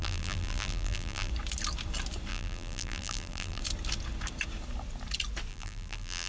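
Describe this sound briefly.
Close chewing and crunching of a chocolate-coated ice cream bar with a crunchy topping: irregular crisp crackles over a steady low rumble.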